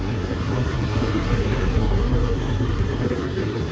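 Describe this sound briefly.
Diesel locomotive of an express passenger train drawing into a station.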